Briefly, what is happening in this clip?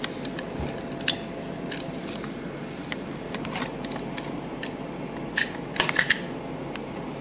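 Small plastic clicks and ticks from refillable ink-system cartridges being handled.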